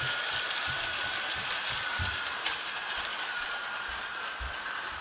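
Model train locomotive's electric motor whining steadily as it runs around its track, with irregular low thumps and one sharp click partway through.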